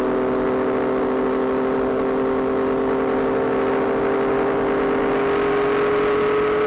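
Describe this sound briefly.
Yamaha MT-09's three-cylinder engine through a Yoshimura R55 slip-on exhaust, running at steady cruising revs.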